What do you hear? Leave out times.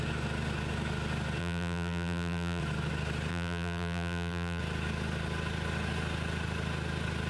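Diesel engine of a GE 25-ton locomotive running at a steady, unchanging speed.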